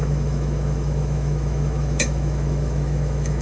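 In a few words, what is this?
lock pick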